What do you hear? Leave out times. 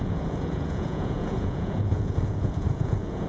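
Airbus A321 flight deck during the takeoff roll: a loud, steady rumble of the engines and the wheels running on the runway.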